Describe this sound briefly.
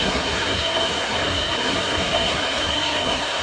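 Electric hand mixer running at a steady speed, a constant motor whine, its beaters whisking a thin ice-cream base of egg yolks, sweetener, coconut milk and heavy cream in a metal bowl.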